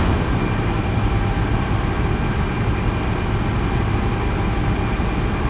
Kings Quarters Apartments, Bristol - Collecting bins from gentrifying flats
The day of bins collection has finally arrived in Kings Quarters Apartments. The walls shake every week of joy. Seagulls scream around as they can smell the future.
Stokes Croft, Bristol.
Recorded with Roland R26, pseudo SASS arrangement using foam with two omni Uši Pro.